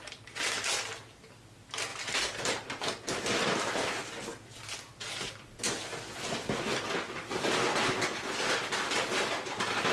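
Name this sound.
paper wrapper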